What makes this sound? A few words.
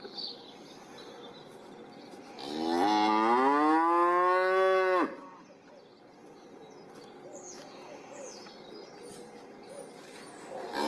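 cow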